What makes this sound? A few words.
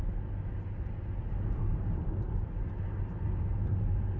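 car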